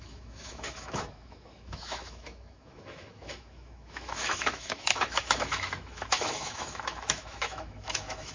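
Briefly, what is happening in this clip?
Small plastic toy figures and parts clicking and clattering as they are handled and set down on a table.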